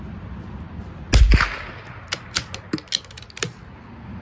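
A single shot from a scoped bolt-action .22 LR rifle, one sharp crack a little over a second in, followed by a quick series of light metallic clicks as the bolt is worked.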